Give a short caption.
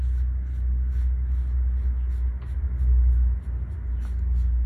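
Watercolor paintbrush stroking across paper: soft brushing with faint repeated ticks, over a steady low rumble.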